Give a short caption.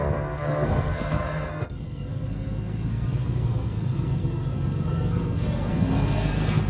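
A car engine on a race circuit.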